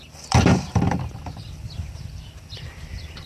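A rock (an agate) dropped into a cut-off plastic milk jug of water and muriatic acid, landing with one sharp knock about half a second in.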